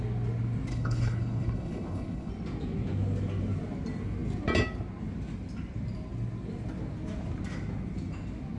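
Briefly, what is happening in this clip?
Dishes and cutlery clinking at a buffet counter.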